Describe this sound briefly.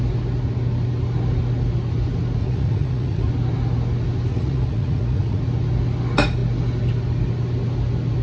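A steady low hum with background noise throughout.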